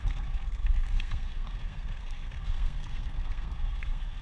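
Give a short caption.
Mountain bike tyres rolling and crunching downhill over a rough grass and gravel track, with a steady rumble from wind on the microphone.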